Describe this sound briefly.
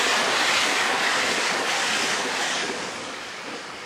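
HOT7000-series diesel multiple unit approaching and passing close at speed.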